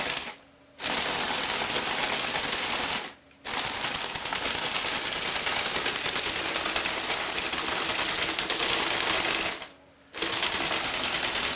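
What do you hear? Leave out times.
Lego Technic tracked rover driving on a wooden floor: its electric motors, gearing and plastic tracks make a loud, rapid clatter.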